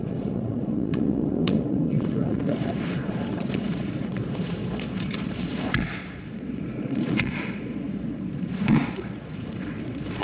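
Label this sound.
axe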